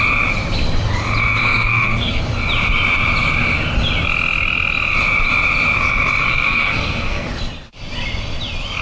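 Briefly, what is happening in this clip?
Tree frogs calling.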